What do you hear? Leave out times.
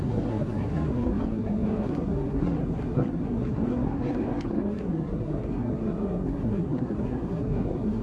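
Car driving along a gravel road, heard from a camera mounted outside the car: a steady rush of wind buffeting the microphone over the rumble of tyres on gravel.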